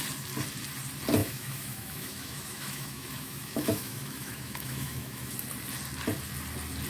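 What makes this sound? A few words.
frying food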